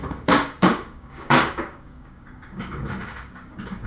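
Hands handling hockey card packs on a glass counter: four sharp clacks in the first two seconds, then quieter handling noise.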